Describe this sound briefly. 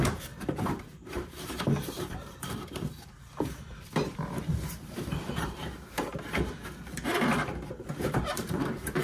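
Plastic parts of a refrigerator's condenser fan assembly being handled with gloved hands: scattered clicks, taps and knocks with a few stretches of scraping and rubbing as the plastic cover and the fan motor bracket are worked loose.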